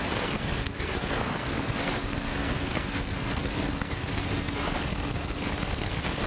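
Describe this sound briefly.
Loud, steady wind rush on the microphone of a rider on a Suzuki GSX-R sport bike at speed. It almost covers the bike's own engine.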